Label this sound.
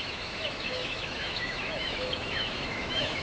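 birds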